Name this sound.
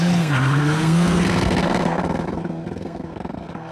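diesel van engine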